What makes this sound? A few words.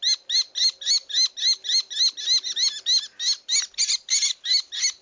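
kestrel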